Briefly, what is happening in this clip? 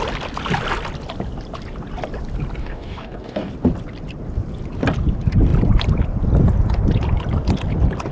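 Fishing kayak on the ocean: water moving against the hull and wind rumbling on the microphone, with scattered light knocks.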